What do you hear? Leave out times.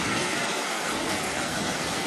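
Swollen, muddy river in flood, rushing as a steady wash of water noise.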